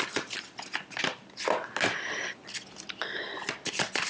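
A deck of tarot cards being shuffled and handled: a run of quick light clicks from card edges, with two longer rustles about two and three seconds in.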